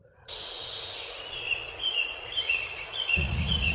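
Outdoor rural ambience: a steady background hiss with a bird calling over and over in short chirps, about two a second, and a low rumble joining near the end.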